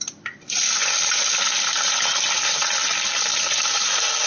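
Chopped shallots dropped into hot coconut oil in a pot: a few light clicks as they go in, then steady, loud sizzling starting under a second in as they begin to fry.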